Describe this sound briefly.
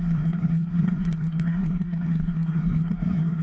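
Steel runners of a Super DN iceboat skating fast over hard lake ice: a loud, steady rumbling drone with a constant low hum, carried through the hull to the deck-mounted camera.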